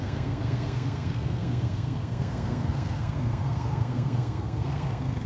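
Motor vehicle engine running steadily, a continuous low drone.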